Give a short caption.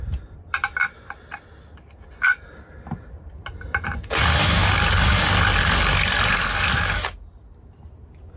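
Cordless drill with a step drill bit boring out a hole in a plate clamped in a vise, widening it one step at a time.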